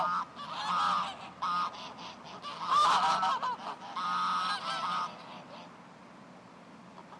Ardfinnan, Co. Tipperary, Ireland - Swans at Ardfinnan
Swans at Ardfinnan, Tipperary